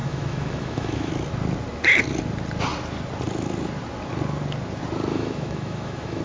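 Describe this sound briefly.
Mackerel tabby cat purring steadily as he kneads a knit pillow.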